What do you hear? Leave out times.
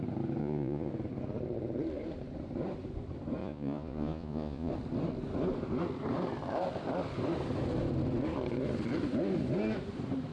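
Jet ski engine revving up and down as the rider carves and does tricks across the water, its pitch rising and falling again and again.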